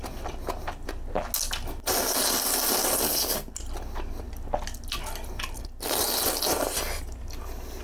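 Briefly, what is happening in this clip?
Close-miked eating of spicy ramen noodles with soft tofu: chewing and small wet clicks throughout, broken by about five long slurps of noodles.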